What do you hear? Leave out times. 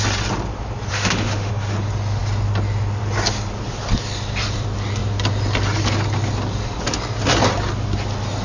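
Plastic drink bottles and their shrink-wrap being handled and set onto metal store shelving: crinkling plastic and frequent sharp clacks and knocks, over a steady low hum.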